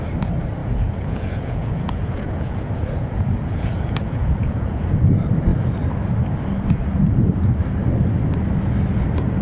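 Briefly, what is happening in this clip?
Wind buffeting the microphone of an Akaso Brave 7 action camera on a moving bicycle: a steady low rumble that swells and dips with the gusts.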